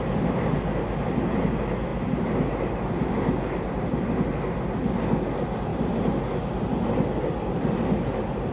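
Taiwan Railway EMU3000 twelve-car electric multiple unit train running along the platform, a steady, even noise of its wheels on the rails as car after car goes by.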